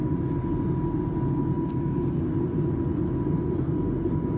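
Steady in-flight cabin noise of a Boeing 737-800: a dense, even rumble from its CFM56 engines and the airflow, with a thin steady whine running through it.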